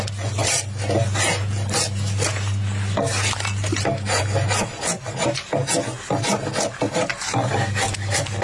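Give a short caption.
Hooked steel blade scraping and shaving the inside of a hollowed wooden log in repeated strokes, the wood rasping as shavings peel off.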